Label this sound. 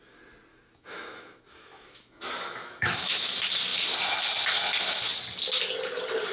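water tap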